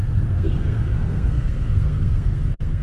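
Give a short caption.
Busy street traffic.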